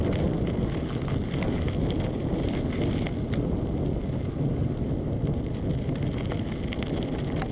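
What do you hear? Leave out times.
Heavy wind buffeting on an action-camera microphone as a mountain bike descends a dirt singletrack at speed. Under it run the tyres' rumble over gravel and frequent short clicks and rattles from the bike over the rough ground.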